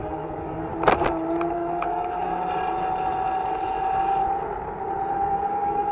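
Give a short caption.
A ridden vehicle's motor whining as it pulls away from a stop.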